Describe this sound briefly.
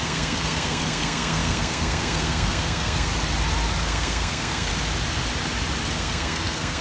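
Heavy rain falling steadily on a wet street and pavement, a continuous hiss with a low rumble underneath.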